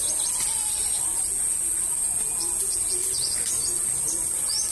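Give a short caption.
Outdoor ambience of small birds chirping in quick short notes over a steady high insect buzz, with a few sharp knocks.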